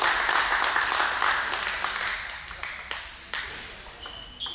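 A few people clapping in a table tennis hall, quick even claps at about three a second that thin out and fade about halfway through, with scattered clicks of table tennis balls after that.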